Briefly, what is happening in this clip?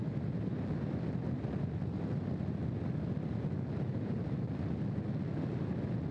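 Steady wind rushing over the microphone of a Honda VFR750 motorcycle at cruising speed, with the bike's V4 engine running under it.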